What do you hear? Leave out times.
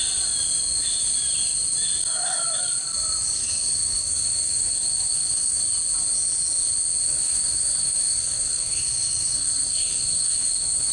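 Steady, high-pitched insect chorus, with a few short bird calls now and then.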